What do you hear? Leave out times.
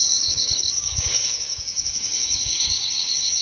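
Insects trilling in a steady high-pitched drone.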